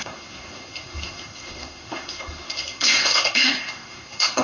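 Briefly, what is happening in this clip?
Metal tray, steel bowls and a china plate being set down on a wooden table.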